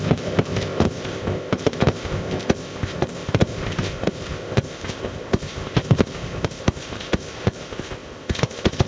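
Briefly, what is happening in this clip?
Fireworks display: a dense, rapid run of bangs and crackles from bursting fireworks.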